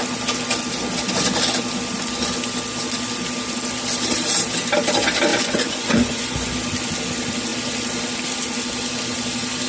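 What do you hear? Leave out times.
Chopped onions frying in hot oil in a kadai: a steady sizzle.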